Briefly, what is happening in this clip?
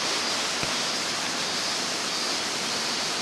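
Steady rushing of water from a rocky mountain stream and waterfall: an even, unbroken wash of noise.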